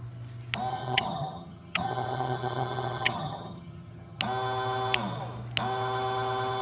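Small 12-volt bilge pump motor, out of the water, switched on and off four times with the rocker switch: each time a click, a steady whine lasting from under a second to about a second and a half, a second click, then the whine dropping in pitch as the motor spins down.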